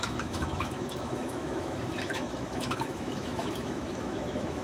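Hands swishing and squeezing papaya leaves in soaking water, giving irregular small splashes and drips.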